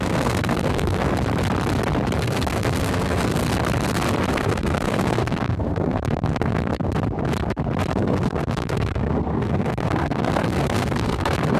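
Electric local train running at speed, a loud steady rush of wheel and motion noise with heavy wind buffeting the microphone. The sound cuts out for a split second just after the start.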